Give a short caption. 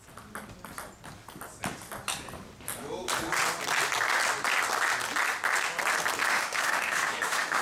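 A table tennis rally.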